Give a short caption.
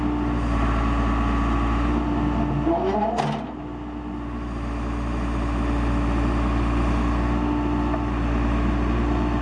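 Case 580D backhoe loader's engine running steadily while the backhoe boom swings and the bucket moves.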